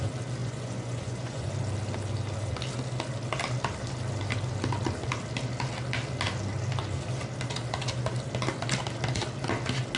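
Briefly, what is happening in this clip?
A spoon stirring mutton gravy in a metal pot, scraping against the pot over frying sizzle.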